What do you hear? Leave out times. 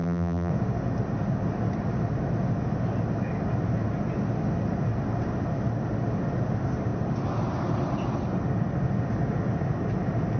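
Steady cabin noise of a Boeing 787-10 in the climb after takeoff, a deep even rumble of its GEnx-1B turbofans and the airflow past the fuselage, heard from a window seat beside the engine.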